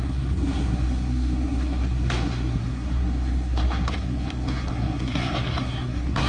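Steady low drone of a running diesel engine, with two sharp knocks, about two and a half seconds in and near the end, and a spell of light clicking and clattering just before the second knock.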